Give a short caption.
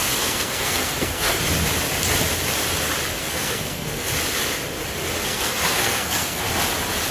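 Severe thunderstorm wind and heavy rain lashing a sailboat's clear vinyl cockpit enclosure, heard from inside as a loud, continuous rush of noise that swells and eases with the gusts, with wind buffeting the microphone.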